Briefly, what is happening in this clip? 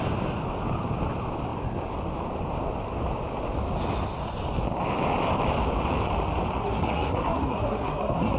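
Wind buffeting an action camera's microphone during a fast snowboard descent, mixed with the board's hiss and scrape over packed snow.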